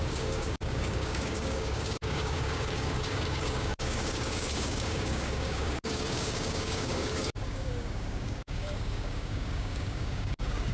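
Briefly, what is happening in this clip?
Heavy rain pouring down on an open fishing boat's deck and the sea around it, a dense steady hiss with a low drone underneath. The sound is broken by several very brief gaps.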